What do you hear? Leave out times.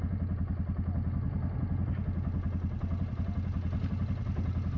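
ATV engine running steadily at low revs, a loud, even low-pitched rumble with no revving.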